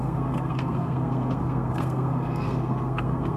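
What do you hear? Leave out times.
Close-up biting and chewing of breaded fried chicken tenders, with short crunchy clicks scattered throughout. A steady low hum runs underneath.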